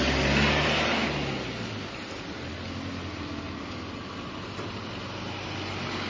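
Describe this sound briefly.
Vehicles passing close by on a wet road, one after another.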